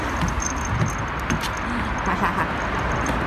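A dog's metal collar tags jingling and light footsteps on wooden decking, with scattered small clicks over steady outdoor background noise.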